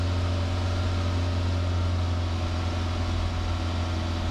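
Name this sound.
car exhaust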